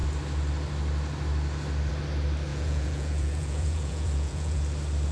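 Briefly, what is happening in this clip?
Diesel passenger train standing with its engines idling: a steady low drone that does not change.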